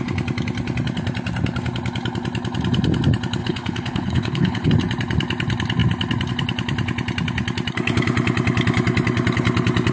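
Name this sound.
engine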